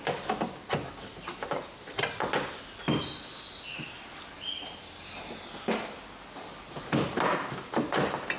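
Irregular clicks and knocks of plastic and metal parts inside a Range Rover Evoque front door as its handle mechanism is worked into place. A few bird chirps come in about three to five seconds in.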